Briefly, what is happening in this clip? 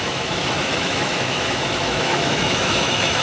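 Sugarcane juice press running steadily, its ridged steel rollers crushing stalks of sugarcane.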